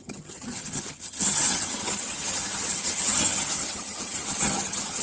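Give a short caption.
Black plastic bag crinkling and rustling as it is handled, in two long stretches. Before that come sharp clicks and scrapes from a box cutter slitting packing tape on a cardboard box.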